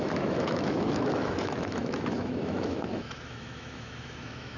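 A vehicle's rough, fairly loud running noise with a few knocks, dropping suddenly about three seconds in to a quieter, steady hum.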